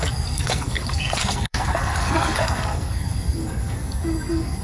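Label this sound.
water splashing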